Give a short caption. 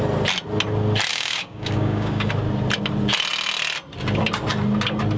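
Cordless power wrench spinning the rear-axle U-bolt nuts down on a 21 mm socket, clamping the axle to the leaf spring.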